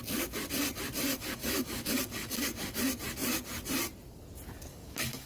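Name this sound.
hand saw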